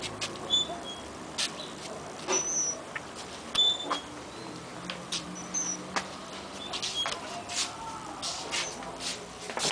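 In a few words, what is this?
bird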